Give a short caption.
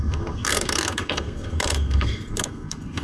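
Plastic zip tie being cinched around a wiring harness in corrugated loom.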